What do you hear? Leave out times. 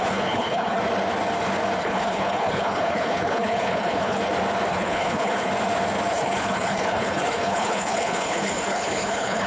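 Metal lathe running while a 20 mm twist drill cuts into the spinning plate: a steady machine hum with a constant tone.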